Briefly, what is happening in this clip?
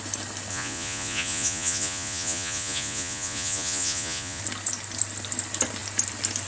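Pizza fritta dough frying in hot oil in a small pan: a steady sizzle with a dense crackle of popping oil.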